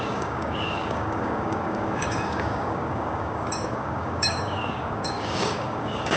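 Steel kingpins and hand tools clinking lightly, about five short ringing clinks spread over several seconds, while the new kingpins are being greased; the clink a little over five and a half seconds in is the loudest. A steady low hiss lies underneath.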